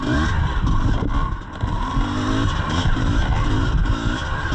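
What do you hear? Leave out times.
1983 Yamaha IT 250's two-stroke single-cylinder engine revving up and down over and over as the bike is ridden hard along an enduro trail.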